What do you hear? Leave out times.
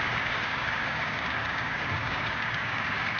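O scale model freight train rolling past on metal track.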